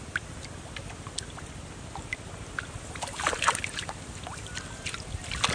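Small splashes and drips of water as a wet cast net is dipped and gathered in shallow pond water, in two short clusters about halfway through and near the end, over a low steady rumble.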